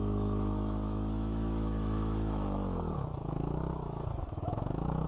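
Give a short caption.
Dirt bike engines running at low revs on a slow, steep climb: the two-stroke 2001 Suzuki RM250 carrying the camera, with a Honda XR100 just ahead. The engine note holds steady.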